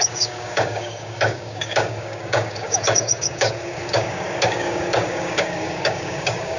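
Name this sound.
hammer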